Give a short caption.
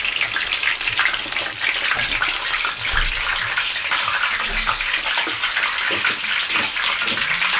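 Chicken pieces deep-frying in hot oil in a pan: a steady, dense sizzle full of fine crackles.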